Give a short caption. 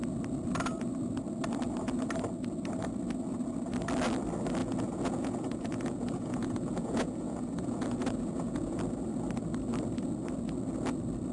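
Steady low rumble of wind buffeting and road noise on a camera carried on a moving bicycle, with scattered clicks and rattles.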